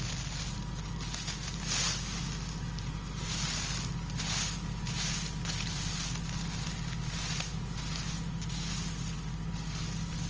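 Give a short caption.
Dry wheat straw and stubble rustling and crackling in irregular bursts as a hand pushes it aside, over a steady low hum.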